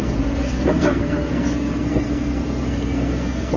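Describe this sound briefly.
A Hyundai hydraulic excavator's diesel engine running steadily under work, with scattered knocks and clunks from the working machine.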